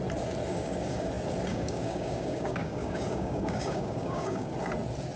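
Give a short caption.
Meat sizzling as it is stir-fried in a pan, with a steady frying hiss and irregular clicks and scrapes of a utensil against the metal.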